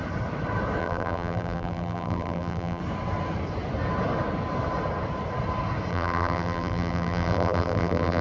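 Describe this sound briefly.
Twin-engine jet airliner's engines at takeoff thrust during the takeoff roll and liftoff, a steady rush that grows louder.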